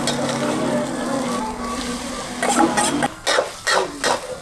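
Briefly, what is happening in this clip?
Food sizzling as it is stir-fried.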